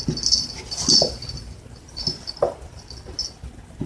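A cat batting at a round plastic ball-track toy: a faint, high rattling of the balls that comes and goes, with a sharp knock about a second in and another just past halfway.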